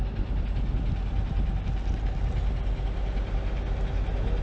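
Military vehicle's engine running steadily: a heavy low rumble with a constant hum over it.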